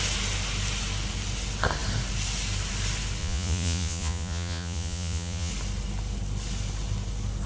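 Semolina, ghee and sugar sizzling in a hot kadai after water has been poured in, a steady hiss that slowly dies down, with a couple of light taps from the silicone spatula stirring.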